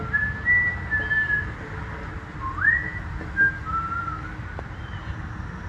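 A man whistling a slow tune through pursed lips: held notes joined by rising swoops. The whistling stops about four and a half seconds in.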